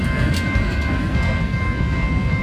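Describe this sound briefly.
Freight train of boxcars rolling past with a steady rumble and clatter of wheels on the rails.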